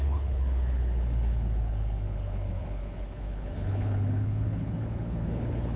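Low engine drone and road noise of a car driving, heard from inside the cabin. The drone swells as it pulls away, and the engine note changes about four seconds in.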